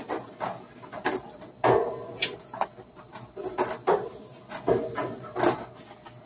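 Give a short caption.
Pet rats moving about a white wire cage: scattered clicks and rattles of the bars.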